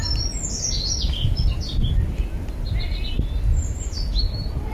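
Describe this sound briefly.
Songbirds chirping and calling in short, high-pitched phrases and trills, one after another, over a low steady background rumble.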